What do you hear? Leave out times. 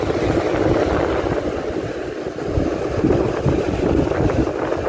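Wind buffeting the microphone in an uneven rumble over the wash of sea waves.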